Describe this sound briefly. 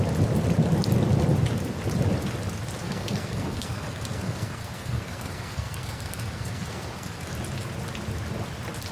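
Steady rain pattering on wet pavement.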